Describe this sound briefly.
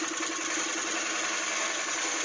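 Woodturning gouge, ground back to a different bevel angle, cutting across the inside bottom of a spalted beech bowl spinning on a lathe: a loud, steady noise of shavings peeling off.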